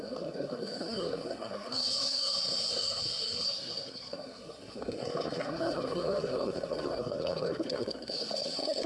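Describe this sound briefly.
Scuba regulator breathing underwater.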